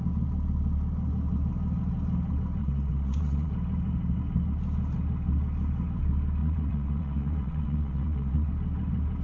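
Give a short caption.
BMW M3 engine idling steadily with a rough, not-quite-even idle that the owner calls not perfect.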